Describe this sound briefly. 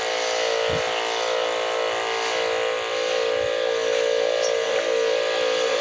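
Steady mechanical hum of a small motor, an even unchanging drone, with a few soft low bumps.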